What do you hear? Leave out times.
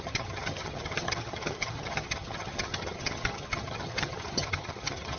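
Small single-cylinder gas engines running: a replica of Henry Ford's 1893 first engine and an Economy hit-and-miss engine.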